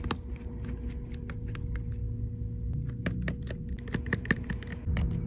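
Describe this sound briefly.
Irregular light clicks and taps of small metal tools and parts inside an opened iPhone: a precision screwdriver working tiny screws and tweezers touching the frame and brackets.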